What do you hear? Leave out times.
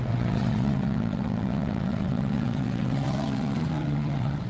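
Formula offroad buggy's engine revving hard under load.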